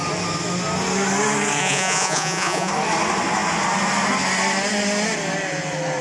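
National Hot Rod race cars lapping an oval, several engines rising and falling in pitch as they accelerate and lift through the bends.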